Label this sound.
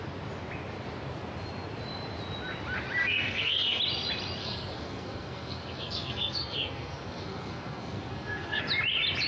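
bird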